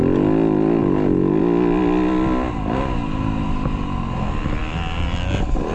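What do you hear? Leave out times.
Motocross dirt bike engines revving hard and falling back again and again as the bikes accelerate and shift, more than one engine heard at times.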